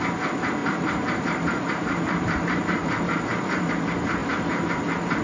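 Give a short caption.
A steady background hiss and hum carrying a few faint steady tones and a fine, fast, even flutter.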